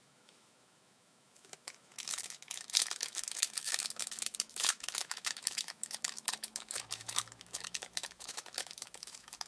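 Foil Yu-Gi-Oh booster pack wrapper being torn open and crinkled in the hands: a dense run of crackling that starts about two seconds in.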